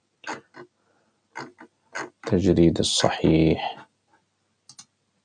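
Scattered single clicks of a computer being worked, about six spread through the first half and two quick ones near the end. A short stretch of a man's low, muttered voice comes between them, a little past halfway.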